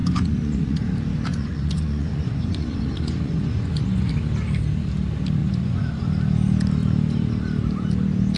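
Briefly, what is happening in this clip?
Crisp bites and chewing of firm young fruit, heard as many short sharp crunches scattered throughout, over a steady low engine hum.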